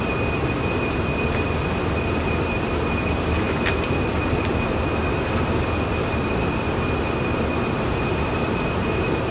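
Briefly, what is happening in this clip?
A steady low rumble with a thin, steady high whine above it that does not change.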